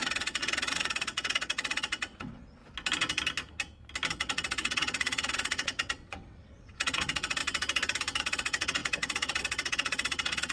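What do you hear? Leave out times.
Winch motor running under load as it hoists a heavy nilgai carcass on a Jeep-mounted hoist pole. It runs in long stretches and stops briefly a few times.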